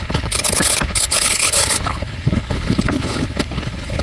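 Aerosol spray adhesive hissing faintly in a few short bursts during the first two seconds, then faint rubbing and light taps as headliner fabric is pressed down onto the board.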